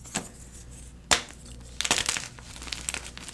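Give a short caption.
Halves of blue-dyed NEXO gym chalk blocks being crumbled and broken by hand: irregular sharp cracks and snaps, about a dozen loud ones, over a continuous soft crunching and crumbling of the chalk.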